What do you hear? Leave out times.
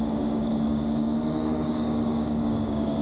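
Vittorazi Cosmos 300 two-stroke engine and three-blade propeller of a paramotor trike running steadily in flight.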